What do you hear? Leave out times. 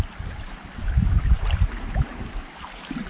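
Kayak being paddled on calm water: irregular low thumps and soft splashes, with small drips and clicks of water.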